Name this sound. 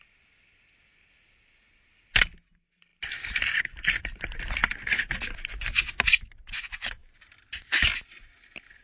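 speargun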